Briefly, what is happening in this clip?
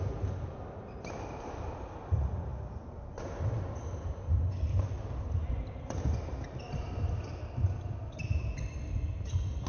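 Players on an indoor court during a match: irregular thuds of a bouncing ball and feet, with short high squeaks of shoes on the floor and the room's echo.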